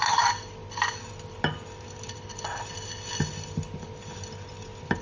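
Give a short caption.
Knife chopping on a cutting board.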